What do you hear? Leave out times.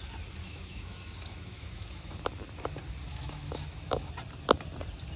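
Metal tongs clicking against a wire grill and the frogs on it over a charcoal clay stove.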